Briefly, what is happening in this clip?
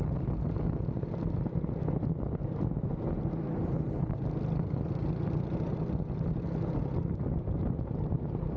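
Go-kart engine heard from the driver's seat, running hard and steadily through the laps. Several short bursts of hiss rise above it.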